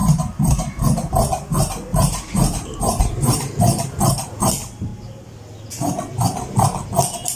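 Large steel tailor's shears cutting through two layers of lining fabric in a run of quick snips, about two to three a second. The snipping pauses a little past the middle and then starts again.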